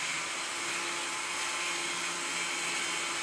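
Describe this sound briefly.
Homemade miniature electric circular saw switched on.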